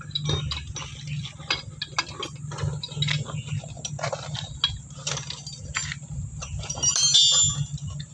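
Steel well pipe, pipe clamp and pipe wrench clinking and knocking as the pipe and fittings are handled, with a louder metallic scrape about six and a half seconds in. A low steady hum runs underneath.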